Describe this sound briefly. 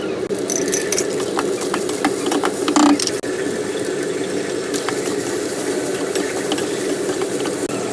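Black spatula scraping and stirring cooked rice in a stainless steel pan, stir-frying it, with a few sharper knocks of the spatula against the pan. A steady low hum runs underneath.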